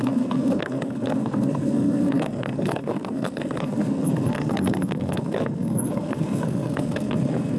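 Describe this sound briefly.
Voodoo Bizango mountain bike riding fast down a rocky dirt trail: tyres rolling and crunching over stones and gravel, with constant rattling and sharp knocks as the bike and its mounted camera jolt over the rough ground.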